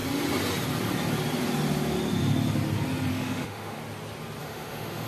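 A motor engine running nearby, its pitch shifting as if revving, growing louder toward the middle and dropping off sharply about three and a half seconds in.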